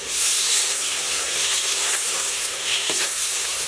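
A stir-fry of vegetables and egg sizzling in a steel kadai as it is stirred with a slotted metal ladle. The sizzle gets louder about a third of a second in and then holds steady.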